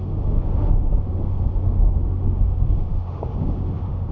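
Wind buffeting the microphone in a steady low rumble, over choppy shallow water lapping at the shore.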